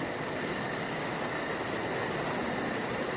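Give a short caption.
Steady chorus of insects.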